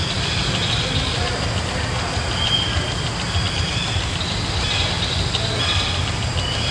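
Outdoor forest ambience: a steady low rumble with faint, short high-pitched calls now and then.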